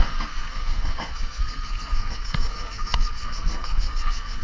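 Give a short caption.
Wind rumbling on the microphone during a bicycle ride, with a steady whine and a fast, even ticking running underneath.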